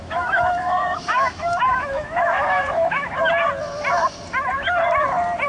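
A pack of beagles baying in full cry while running a rabbit on its scent trail: several dogs' overlapping howling barks, one after another without a break.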